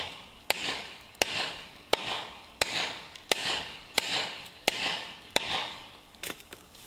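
Axe chopping into a tree trunk near its base: a steady run of about ten sharp blows, roughly three every two seconds, that stops about six and a half seconds in.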